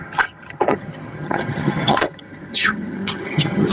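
A DC fast-charging connector being handled and plugged into the Kia EV6's charge port: several clicks and knocks, the sharpest about two seconds in. A steady low hum sets in during the last second.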